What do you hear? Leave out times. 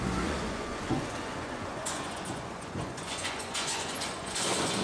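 A van's engine running.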